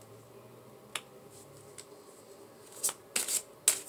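Tarot cards handled by hand: one light card click about a second in, then a quick run of sharp card snaps and flicks near the end as a card is drawn and laid down.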